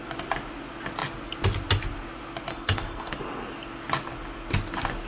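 Computer keyboard keys and mouse buttons clicking, a dozen or so irregular, separate clicks over a faint steady hum.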